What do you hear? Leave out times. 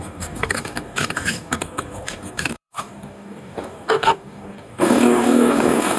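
Small metallic clicks and ticks of a screwdriver and tweezers working on the parts of a vintage Seiko hand-wound watch movement.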